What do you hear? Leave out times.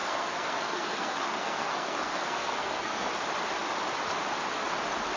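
Fast mountain stream rushing over rocks and breaking into whitewater: a steady, even rush of water.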